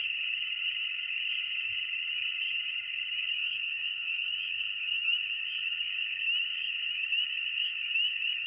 Hardy, Arkansas; Frogs, Forest Ambience, Nighttime.